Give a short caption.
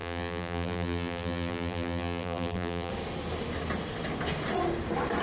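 Hydraulic excavators' diesel engines running with a steady low drone.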